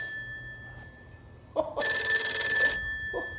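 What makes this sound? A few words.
telephone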